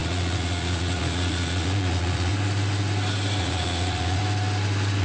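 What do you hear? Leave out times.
Boxford metal lathe switched on and running steadily with a strong low hum, its spindle turning the part while a chamfer is turned on its corner.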